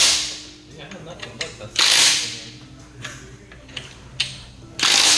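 Impact wrench running in three short bursts about two seconds apart, driving the lug nuts of a wheel mounted on spacers.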